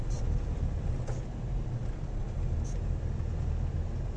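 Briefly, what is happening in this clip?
Engine and tyre noise heard inside a vehicle's cabin while driving on a snow-covered road: a steady low rumble with a few faint short ticks.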